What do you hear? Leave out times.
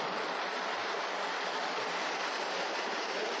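Hornby OO-gauge live steam model locomotive running round the layout.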